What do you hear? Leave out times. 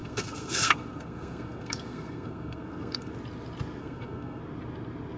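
Steady low hum of a stationary car's cabin.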